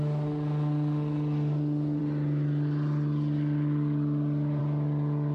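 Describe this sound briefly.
Lifted pickup truck doing a smoky burnout, its engine held at steady high revs on one unchanging note over a hiss of spinning tyres.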